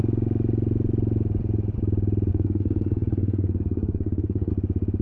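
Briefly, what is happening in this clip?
Motorcycle engine running under way with wind rush.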